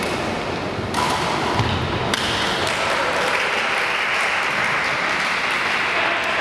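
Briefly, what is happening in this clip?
Badminton rally.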